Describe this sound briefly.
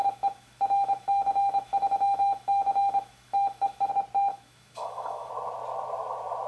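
Morse code CW sidetone from a Yaesu FT-1000MP Mark-V Field transceiver: a steady high beep keyed on and off, sending CQ calls on the 40 m band. Three runs of keying alternate with two short spells of narrow-filtered receiver band hiss as the station listens for a reply. A sharp click comes just before the first call.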